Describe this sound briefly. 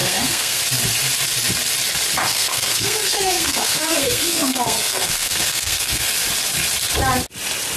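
Salmon fillets sizzling steadily as they fry in a pan, with an occasional brief clink of a slotted metal spatula turning them.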